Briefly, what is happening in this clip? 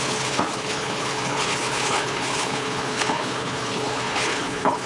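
A wooden spoon stirs spinach, chickpeas and tomatoes in a stainless steel pan while the sauce sizzles faintly, wilting the spinach. The spoon knocks lightly against the pan several times, over a steady hum.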